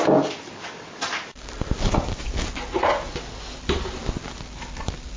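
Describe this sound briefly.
Handling of a routed wooden guitar body on a wooden workbench.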